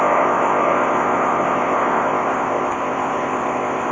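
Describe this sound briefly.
Steady road and engine noise inside a vehicle's cabin, cruising on a freeway at about 92 km/h.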